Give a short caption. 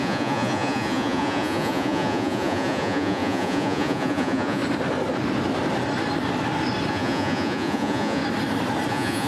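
BNSF diesel freight locomotive approaching with its engine rumbling.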